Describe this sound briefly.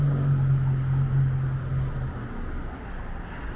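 Road traffic: cars and pickups driving past close by, with a continuous low engine hum and tyre noise.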